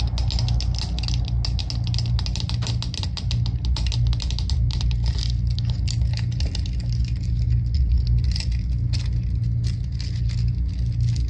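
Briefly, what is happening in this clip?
Small metal chains hanging from a pair of sunglasses clinking and rattling as the frame is handled and jiggled.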